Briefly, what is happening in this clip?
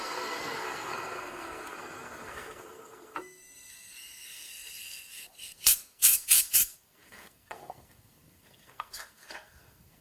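Mill spindle running with a small drill bit in a wobble steam engine cylinder.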